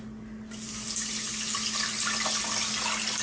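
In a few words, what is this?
water pouring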